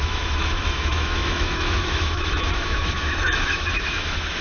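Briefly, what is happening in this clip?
Go-kart engine heard onboard at racing speed, its pitch dipping as it slows for corners and climbing again as it accelerates out, several times over, with a heavy low rumble of wind and vibration on the microphone.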